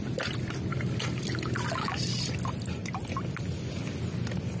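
Water and small tilapia tipped out of a plastic bucket into a lake to be released, with a few short splashes and a trickle of pouring water.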